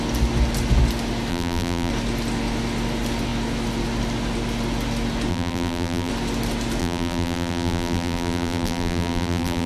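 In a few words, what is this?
hum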